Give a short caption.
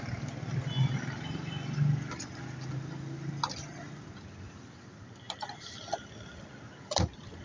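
Scattered sharp clicks and knocks of a spice shaker and utensils being handled over a bowl of fries, against steady street noise.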